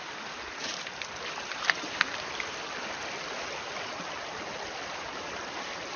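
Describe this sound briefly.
A stream running steadily, a constant rushing of water that swells and eases slightly.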